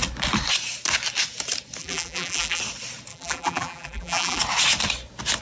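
Paper banknotes being handled and shuffled: faint rustling with many small flicks and clicks.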